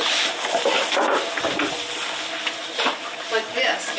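Scraping and rustling of brushes worked over a horse's thick winter coat, with indistinct voices murmuring near the end.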